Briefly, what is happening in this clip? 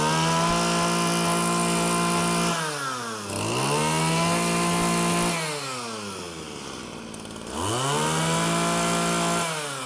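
Mitsubishi TL20 20cc two-stroke brush-cutter engine idling just after starting.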